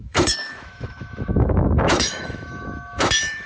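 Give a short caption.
AR-style rifle firing: a string of softer knocks.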